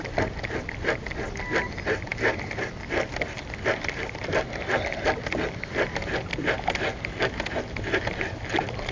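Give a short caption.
Choppy lake water lapping and ticking against a bass boat's hull.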